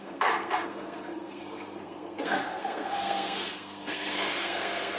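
Electric juicer motor running with a steady hum while raw produce is pushed down its feed tube and ground, with irregular crunching and grinding and a sharp crunch about half a second in. The motor stops at the end.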